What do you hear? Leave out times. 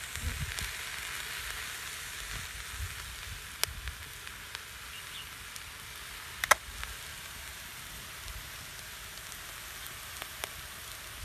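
Steady sizzling hiss from a chicken baking on hot coarse salt in a clay pot over a wood fire.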